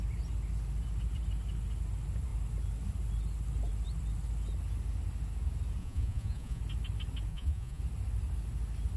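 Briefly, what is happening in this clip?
Open-field ambience: a steady high insect drone over a low, even rumble, with short rapid chirping trills now and then.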